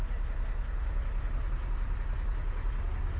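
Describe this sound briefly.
Truck diesel engine idling steadily, a low rumble heard from inside the cab.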